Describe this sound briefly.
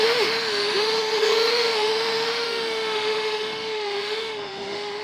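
Kyosho Blizzard RC snowcat's two brushed Traxxas Titan 380 electric motors whining as the tracks are driven through deep snow, the pitch rising and falling with the throttle and stopping briefly several times.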